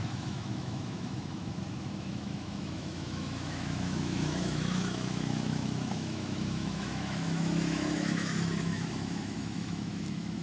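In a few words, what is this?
traffic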